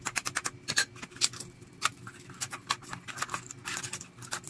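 Shell of a hard-boiled egg crackling as it is cracked and peeled by hand on a plastic lid: a quick, irregular run of small clicks and crackles.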